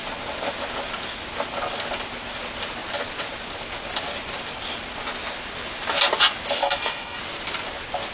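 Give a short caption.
Light handling noise from fitting motorcycle fork legs and clip-on handlebars into the yokes: faint scattered small clicks and taps.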